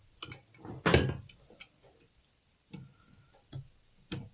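Irregular metal clicks and clacks of blue-handled tongue-and-groove pliers working the twisted ends of a homemade wire hose clamp down tight on a hose, with a louder clatter about a second in.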